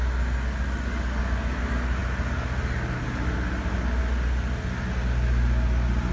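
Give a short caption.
An engine running steadily, a low hum with a deep rumble underneath, starting abruptly just after a momentary dropout.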